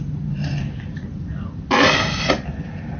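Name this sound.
straw slurping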